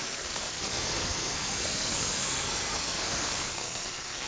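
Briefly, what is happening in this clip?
Homemade gas turbine, built around a Holset turbocharger, running steadily at idle of about 26,000 rpm: a continuous rushing roar of air and combustion at the compressor intake.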